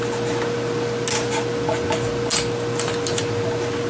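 Marker pen writing on a sheet of paper: a few soft taps and scratches over a steady low hum.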